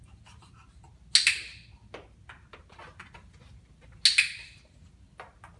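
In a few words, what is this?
clicker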